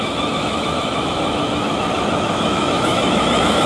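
South Western Railway Class 450 Desiro electric multiple unit pulling away and passing close, its traction motors giving a whine of several steady tones over the running noise of its wheels on the rails. It grows slightly louder near the end.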